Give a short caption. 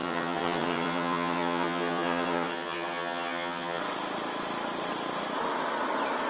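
Steady outdoor insect drone, a thin high-pitched whine, over a broad hiss that slowly grows louder.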